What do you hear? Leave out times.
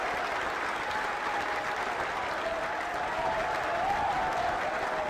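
A crowd of people cheering and applauding, with shouts and whoops over steady clapping.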